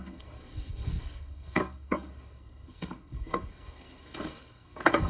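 Thick clay-like slime being pressed with a metal ball-tipped stylus, giving short, irregular pops about once a second. Near the end a hand squishes it in a louder, dense run of crackling pops.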